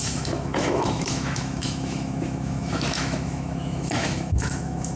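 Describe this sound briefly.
Small handling clicks and taps as a 3.5 mm jack plug is fitted into the socket of a wrist-worn laser therapy device and the device and its cable are moved about.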